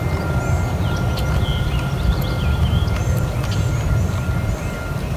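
Small birds chirping in short repeated phrases over a low rumble.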